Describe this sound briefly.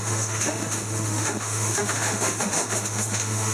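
Fishing boat's engine droning steadily under way, with a constant rattle of fittings and the rush of water and wind over the hull.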